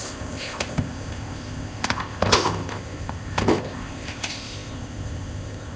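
Plastic cafeteria tray being handled and set down on a stainless-steel tray rail: a few sharp knocks and clatters, the loudest about two and a half seconds in, over a steady low background hum.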